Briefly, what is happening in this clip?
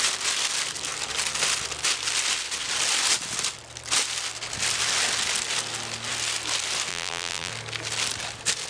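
Large clear plastic bag crinkling and rustling loudly in uneven handfuls as it is pulled off a wrapped item, with a couple of brief pauses.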